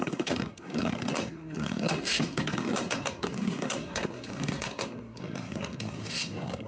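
Two Beyblade Burst spinning tops, Fengriff F2 Force Quake and Gaianon G2 Quarter Fusion, spinning in a plastic stadium. There is a steady whirring hum with repeated sharp plastic clacks as they collide. The clashes are thickest in the first three seconds, with the loudest about two seconds in, and grow sparser after that.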